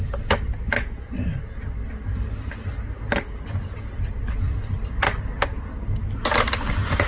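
Sharp clicks and taps of a small Phillips screwdriver on the bottom-cover screws and metal base of a Dell Inspiron 15 5000 laptop as the screws are tightened, one click every second or two, over a low steady hum. Near the end, scraping and rustling handling noise as the laptop is picked up.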